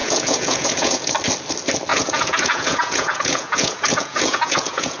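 Wild turkey wings beating in a rapid, continuous flurry of flaps and thumps as a downed gobbler flops on the ground among other gobblers.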